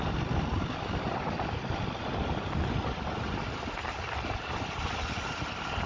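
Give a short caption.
Steady road and traffic noise heard from a moving vehicle: a continuous rumble of engine and tyres with wind.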